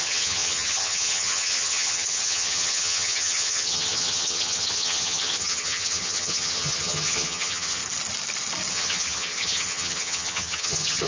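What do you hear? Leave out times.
Breaded egg and potato patties shallow-frying in oil in a nonstick pan: a quiet start.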